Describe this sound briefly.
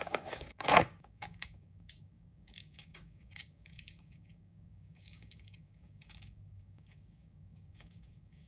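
Toy packaging being cut and torn open.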